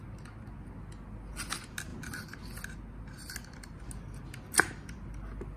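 Hand tapener (plant-tying tool) being handled: a series of light metallic clicks and scrapes from its spring-loaded metal jaws and tape guide, then one sharp metallic snap about four and a half seconds in.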